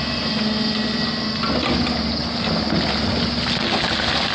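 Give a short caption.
JCB excavator's diesel engine running steadily as its bucket works loose landslide rock.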